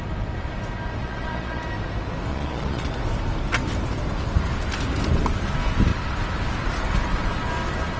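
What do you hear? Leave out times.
City street ambience: a steady low rumble of distant road traffic.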